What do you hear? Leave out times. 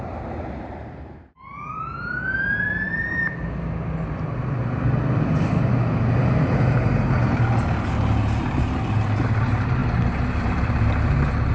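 Fire engine's diesel engine running close by, its pitch rising and falling a few times.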